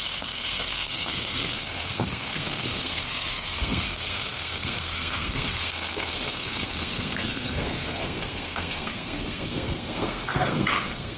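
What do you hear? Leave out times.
Silverfish fillets frying in hot butter in a non-stick pan, with a steady sizzle.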